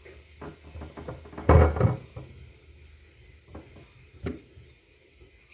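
Kitchen handling sounds as citrus fruit is taken off a glass plate and set down on a wooden cutting board: a loud cluster of knocks and clatter about one and a half seconds in, then a couple of single knocks.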